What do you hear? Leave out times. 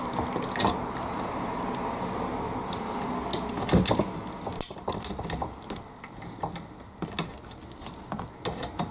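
Wire cutters snipping off excess wire ends.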